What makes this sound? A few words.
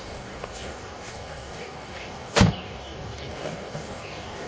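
knock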